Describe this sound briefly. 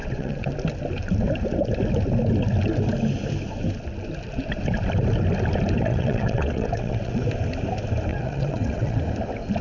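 Scuba diver's regulator breathing heard underwater through a camera housing.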